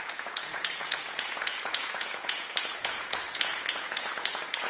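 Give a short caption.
Small audience applauding.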